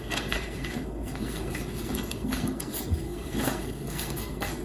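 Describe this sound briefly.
Paper banknotes rustling and flicking as a stack of dollar bills is counted by hand: many short, irregular crisp rustles and clicks, a few louder than the rest.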